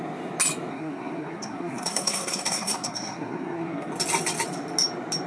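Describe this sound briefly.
Small metal parts and tools being handled on a workbench: irregular light metallic clicks and clinks, a few ringing briefly, over a steady low hum.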